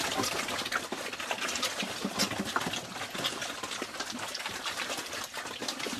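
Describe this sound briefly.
A group of pigs eating wet mash at a trough, with a continuous mix of slurping, chomping and grunting.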